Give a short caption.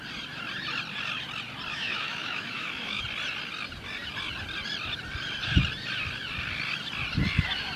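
Dense, continuous chatter of a large flock of red knots calling in flight, many short overlapping nasal calls at once.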